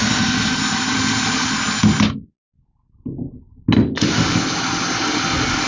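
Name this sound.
power screwdriver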